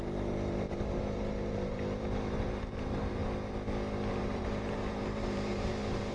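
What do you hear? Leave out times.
Bajaj Pulsar RS200 single-cylinder engine running steadily while the motorcycle cruises.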